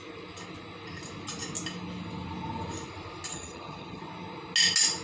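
Metal fork against a bowl: a few light ticks and scrapes, then two sharp clinks close together near the end.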